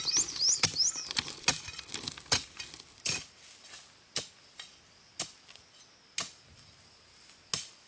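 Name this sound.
tool strikes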